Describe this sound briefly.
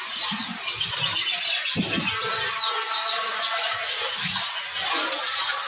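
Baby macaque squealing and crying in short, high-pitched bursts.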